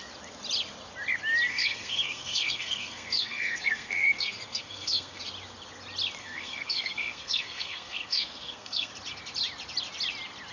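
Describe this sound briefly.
Small birds chirping and singing, many short high notes.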